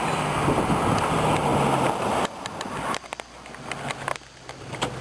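Passenger car driving past close by, engine and tyre noise loudest for the first two and a half seconds, then cutting off abruptly to a quieter stretch with scattered clicks.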